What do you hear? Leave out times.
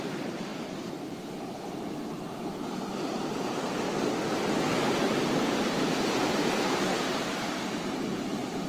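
Ocean surf breaking and washing up a sandy beach: a steady rushing noise that swells and eases.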